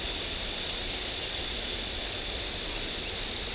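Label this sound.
cricket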